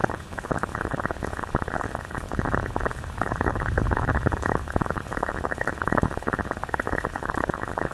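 Dense, irregular crackling of many tiny clicks with the treble cut off, rough like rain or static.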